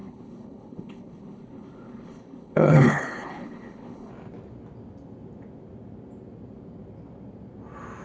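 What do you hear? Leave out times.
A man's throat and breath noises while eating a superhot 7 pot scorpion pepper.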